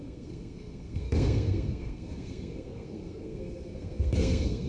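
Two heavy thuds of judoka's bodies landing on a tatami mat during groundwork rolls, about three seconds apart.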